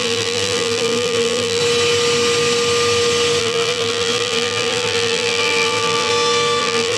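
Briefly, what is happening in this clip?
Stationary woodworking power tool running steadily as a board is pushed through it by hand: a loud hiss with a constant motor whine.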